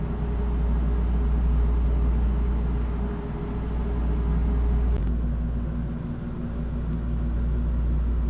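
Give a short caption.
Steady mechanical hum of a motor or fan, with a few sharp clicks and clinks; the hum changes abruptly a few times.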